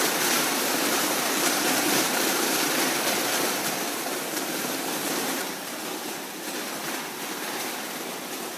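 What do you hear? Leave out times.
Homemade dog treadmill running with a dog trotting on it.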